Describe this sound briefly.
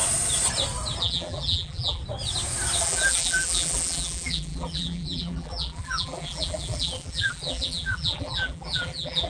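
Chickens calling, with a dense, rapid stream of short high peeps and clucks throughout.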